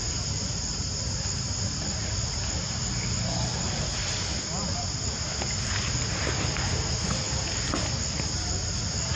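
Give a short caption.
Steady, high-pitched chorus of forest insects, crickets or cicadas, shrilling without a break.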